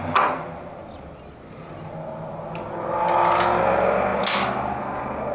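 Two sharp knocks, about half a second in and near the end, with a rubbing, scraping noise that swells up between them as the sill board and its metal brackets are handled.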